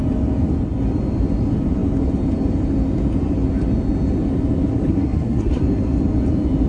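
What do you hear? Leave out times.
Steady cabin roar of an Airbus A321neo on final approach, heard inside the cabin at a window seat over the wing: airflow and its CFM LEAP-1A turbofan engines, with a steady low hum running underneath.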